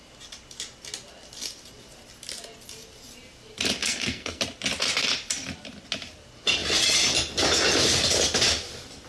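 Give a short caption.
Plastic Lego bricks being handled.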